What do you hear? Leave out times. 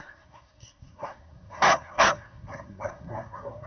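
Dogs barking: two pairs of loud, sharp barks.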